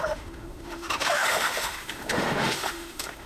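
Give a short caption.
Hand ice auger breaking through the ice and being drawn out of the hole, with water gushing and gurgling up through the fresh hole in three surges that fall in pitch.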